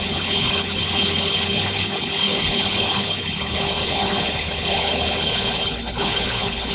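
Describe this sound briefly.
Ferrex bench belt-and-disc sander switched on and running steadily, with a piece of antler held against the spinning sanding disc and ground down to cut a whistle's notch.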